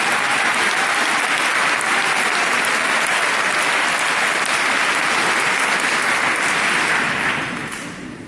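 Audience applauding, then dying away about seven and a half seconds in.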